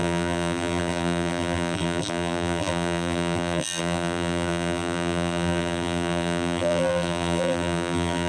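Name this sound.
ladle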